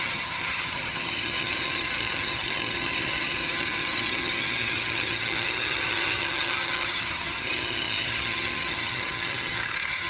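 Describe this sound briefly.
Stock four-stroke go-kart engine heard from on board at racing speed.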